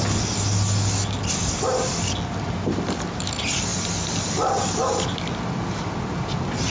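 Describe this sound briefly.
Aerosol can of metallic gold spray paint hissing in about four bursts, the first the longest, with short pauses between them. A few short barks stand out above the hiss.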